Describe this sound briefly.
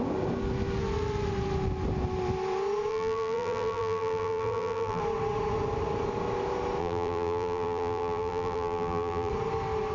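FPV racing quadcopter's electric motors and propellers whining steadily, the pitch rising and dipping with the throttle.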